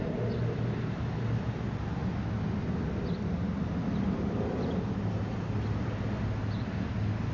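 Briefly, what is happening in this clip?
Steady low hum of a vehicle engine running.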